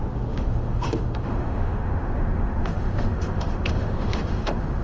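Steady low rumble with a scattered series of light clicks and knocks, the sharpest about a second in, from fishing rods and gear being handled on a plastic kayak.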